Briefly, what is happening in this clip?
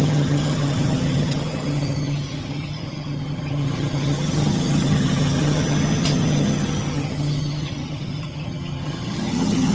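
Diesel engine of a Peterbilt 389 semi truck, heard from inside the cab, pulling up through the gears.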